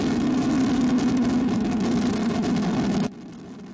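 Rocket engines firing at lift-off, a loud steady rush of noise. About three seconds in it cuts off suddenly and drops to a quieter, steady distant rumble.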